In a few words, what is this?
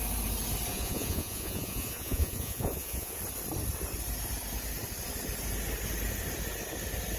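highway traffic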